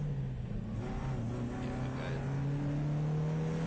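Car engine heard from inside the cockpit, running hard on track. Its pitch dips briefly about a second in, then climbs slowly and steadily as the car accelerates.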